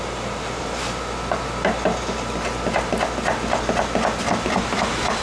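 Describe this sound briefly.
A knife chopping on a cutting board.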